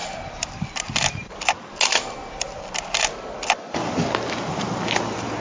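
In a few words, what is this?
camera shutter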